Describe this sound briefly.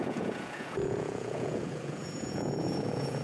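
Vehicles idling in a stopped queue of traffic, with rough, irregular growls from a pride of lions feeding on a buffalo carcass.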